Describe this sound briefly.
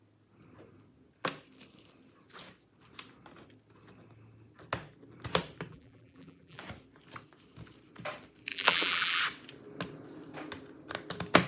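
Plastic pry picks working around the seam of an Acer Nitro V 15 laptop's bottom cover.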